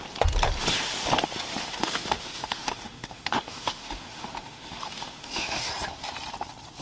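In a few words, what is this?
plastic packaging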